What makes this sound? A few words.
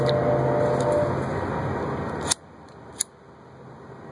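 clicks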